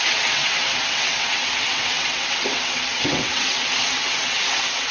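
Food sizzling in hot oil in a wok over a gas flame: a steady frying hiss, with a wooden spatula stirring it.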